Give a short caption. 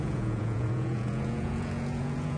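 Ford Escort's V8 engine held at high revs during a burnout, heard from inside the car, over the hiss of spinning tyres.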